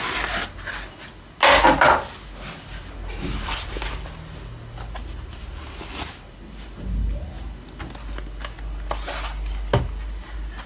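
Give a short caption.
Cardboard box and packaging being handled: irregular bursts of rustling and scraping of cardboard inserts and the laptop's plastic-like sleeve, with a few sharp knocks.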